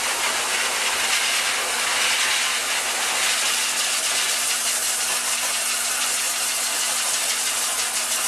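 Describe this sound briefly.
High-velocity pet dryer blowing a steady hiss of air through a big dog's thick coat.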